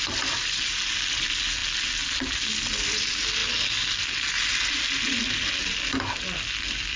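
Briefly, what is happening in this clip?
Trout pieces sizzling steadily as they pan-fry in melted butter in a nonstick skillet. A metal spoon clinks and scrapes against the pan several times as it bastes them.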